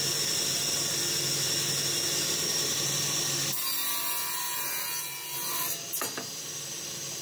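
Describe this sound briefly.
Table saw ripping a long hardwood beam: the spinning circular blade cuts through the wood with a steady high whine over the motor.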